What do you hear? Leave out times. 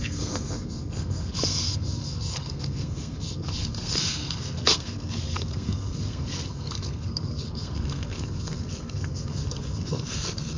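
Newborn French Bulldog puppies suckling at their mother's teats: many small wet clicks and smacks over a steady low rumble.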